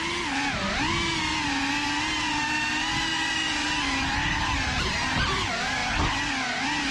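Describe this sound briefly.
Brushless motors and ducted propellers of a GEPRC 3.5-inch cinewhoop FPV drone whining, heard from the GoPro mounted on it; the pitch rises and dips with the throttle.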